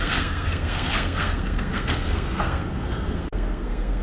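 Cured expanding foam being cut and scraped away by hand from a terrarium's back wall: a series of rasping strokes, about one a second, over a steady low hum. It breaks off suddenly near the end.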